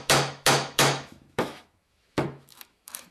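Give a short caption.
A hammer drives the claw of a steel cat's paw nail puller into a wooden board under the head of a joist hanger nail.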